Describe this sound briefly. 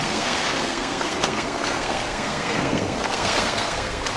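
Small waves breaking and washing over a stony shoreline close to the microphone.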